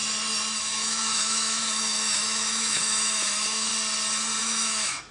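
Electric pepper grinder's small motor running steadily, grinding black pepper, and stopping about five seconds in.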